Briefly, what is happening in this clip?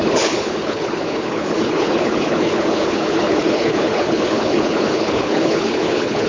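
Steady drone of an R188 subway train standing at the platform, its on-board equipment running.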